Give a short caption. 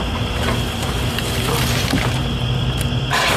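Wood chips being scooped from a pile and tossed into a dump cart.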